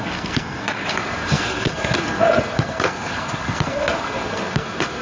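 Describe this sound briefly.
Footballs being kicked and hitting goalkeeper gloves.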